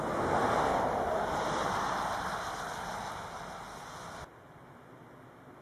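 A rushing noise that swells over about a second, slowly fades, then cuts off abruptly about four and a half seconds in, leaving a faint hiss.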